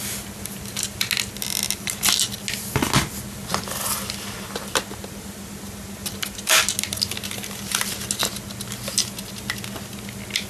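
Hard plastic parts of a toy baton being handled and fitted together: a blue star-shaped head is pushed onto the handle. Scattered light clicks and rubbing, a knock about two and a half seconds in and one sharp snap about six and a half seconds in.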